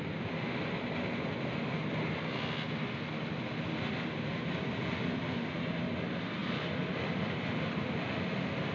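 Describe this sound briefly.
Engines of many small motorcycles and scooters running at once: a loud, steady din.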